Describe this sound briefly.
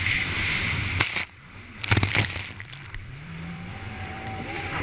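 Racing jet ski's engine running at full throttle over choppy water, with spray and wind on the onboard microphone.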